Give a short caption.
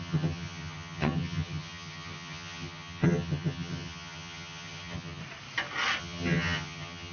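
Bacon, burgers and hot dogs sizzling on a Blackstone flat-top griddle.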